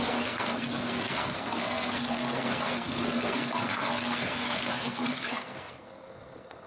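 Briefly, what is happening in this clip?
Wash tub of a Kuppet twin-tub portable washing machine agitating a load of towels: motor hum and water sloshing.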